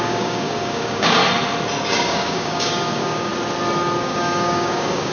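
Gym ambience: a steady background hum and hiss with three sharp metallic clanks, like weights or barbell plates knocking, about a half, one and a half and two and a half seconds in.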